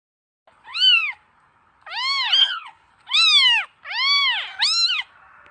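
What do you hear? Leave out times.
Young kitten mewing: about eight high mews that each rise and fall in pitch, some coming in quick pairs.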